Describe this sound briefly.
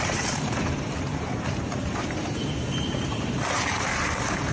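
Twin-shaft tyre shredder running, a steady low drive hum under bursts of crunching and tearing as its intermeshing toothed cutter shafts grip and bite into a whole tyre.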